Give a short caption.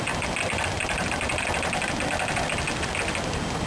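Fishing reel clicking while a hooked carp is being played.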